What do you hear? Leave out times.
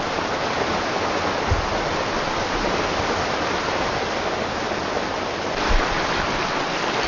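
Heavy rain falling on a canvas wall tent, heard from inside as a loud, steady hiss, with a few brief low thuds.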